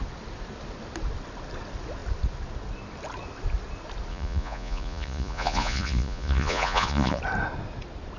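Creek water sloshing and splashing around a person wading through it, with a steady low rumble on the microphone; two louder splashes come about five and a half and six and a half seconds in.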